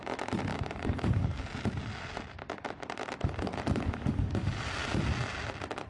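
A barrage of aerial fireworks: a dense, unbroken crackle of many small pops from crackling stars, with repeated low bangs of shells bursting about once a second.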